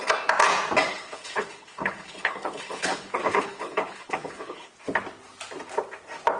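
Irregular metallic clinks, knocks and scrapes as a steel tow-bar crossmember is nudged into position under the car and its mounting bolt is started by hand in its painted threads.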